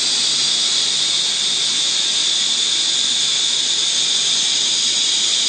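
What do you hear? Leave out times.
Machinery of an XLPE power-cable extrusion line running: a steady, loud mechanical din carrying a high whine and a low hum that comes and goes.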